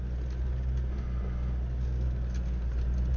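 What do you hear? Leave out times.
Land Rover Discovery 2 Td5 five-cylinder turbodiesel engine running at low revs, heard from inside the cabin as it crawls over a rocky track. The engine note shifts a few times, and scattered clicks and knocks come from the stones and the cabin.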